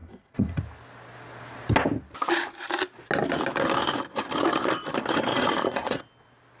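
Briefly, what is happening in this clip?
A thin wooden stick being split with a hatchet and shaved with a knife on a wooden workbench.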